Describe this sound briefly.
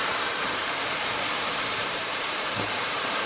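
Oxy-fuel cutting torch on a Mathey Dearman Mini Jolli pipe beveler burning through steel pipe, with a steady hiss of the cutting jet.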